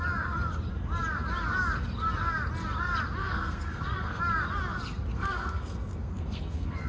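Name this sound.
bird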